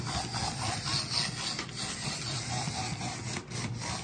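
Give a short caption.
Motor and gears of a small 0-4-0 model steam locomotive whirring steadily as it runs on the track. It is running badly, the fault the owner puts down to something in the motor or the wheels.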